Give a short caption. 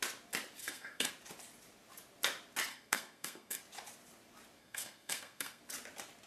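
A tarot deck being shuffled by hand.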